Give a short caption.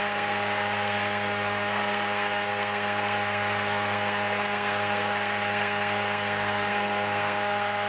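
Spindle moulder running free at a steady 6000 rpm, its 220 mm steel profiling head spinning without cutting: an even hum with several steady tones and no change in speed.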